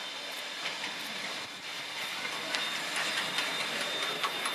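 Double-headed narrow-gauge steam train approaching and passing close, growing louder, with a steady high hiss and the wheels clicking over the rails more and more densely in the second half.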